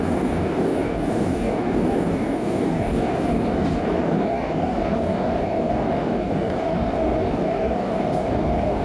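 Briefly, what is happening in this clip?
Seoul Subway Line 4 train heard from inside a passenger car: steady wheel-and-rail running noise, with the traction motors' whine falling in pitch as the train brakes.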